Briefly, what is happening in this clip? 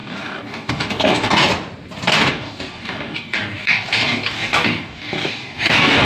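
Corrugated galvanized iron roofing sheets clanking and rattling irregularly as they are worked on.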